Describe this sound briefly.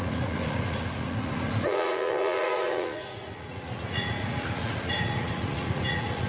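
Diesel locomotive of an Amtrak California passenger train running with a deep, steady rumble as it arrives, its horn sounding a chord of several notes.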